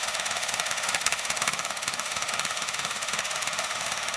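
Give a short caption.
Snapper LT11 lawn tractor's small gasoline engine running steadily under load as the tractor pushes snow with a front plow blade.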